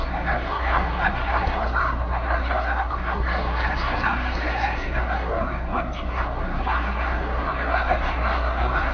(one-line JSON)
{"title": "Zhongxiao W. Rd., Taipei City - Road corner", "date": "2014-04-27 16:08:00", "description": "Protest actions are expected to be paralyzed major traffic roads, Opposition to nuclear power, Protest\nSony PCM D50+ Soundman OKM II", "latitude": "25.05", "longitude": "121.52", "altitude": "14", "timezone": "Asia/Taipei"}